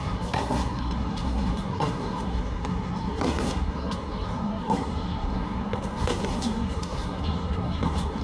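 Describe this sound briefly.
Tennis ball being struck back and forth in a baseline rally on a hard court.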